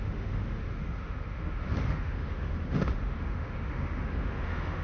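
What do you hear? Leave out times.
BMW E30 325is's 2.5-litre straight-six heard from inside the cabin while driving.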